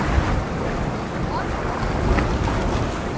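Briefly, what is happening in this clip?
Wind buffeting the microphone over choppy open sea, with the wash of waves.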